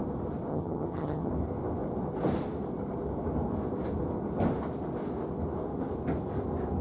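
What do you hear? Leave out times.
Sakamoto Cable funicular car running downhill on its rails, heard from inside the front cab.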